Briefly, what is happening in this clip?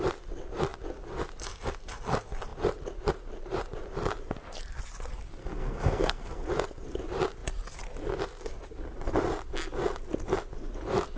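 Close-miked eating sounds: a person biting and chewing crumb-coated sweet cakes, a steady run of crunchy bites and chewing.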